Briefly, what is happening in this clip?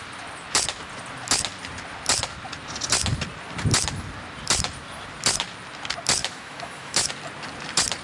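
Tokyo Marui MTR-16 gas blowback airsoft rifle firing single shots, each a sharp pop with the bolt cycling.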